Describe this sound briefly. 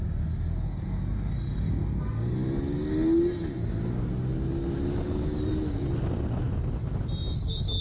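Honda X-Blade's single-cylinder engine running under way, its pitch rising and falling several times as the throttle is opened and eased off, over a steady rush of wind and road noise.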